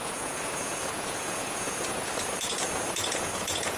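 Open-air reed switch of a home-made pulse motor clicking and sparking as its contacts switch the coil, which has no flyback diode. After a near-silent first half, an irregular run of sharp clicks starts about halfway in.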